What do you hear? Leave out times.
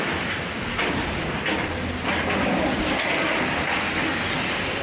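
Excavator engine running under a steady low hum as its arm tears into a concrete building, with irregular crunching and clattering of breaking masonry and falling rubble.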